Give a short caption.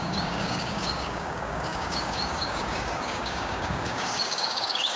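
Forest ambience: a steady hiss, with small songbirds chirping in short high bursts at intervals.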